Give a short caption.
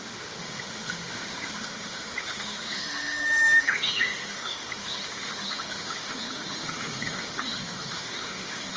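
A shallow stream trickling, with scattered small bird chirps over it and a few louder calls.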